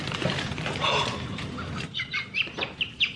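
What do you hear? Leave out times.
Plastic snack wrappers rustling and crinkling as packages are handled in a cardboard box.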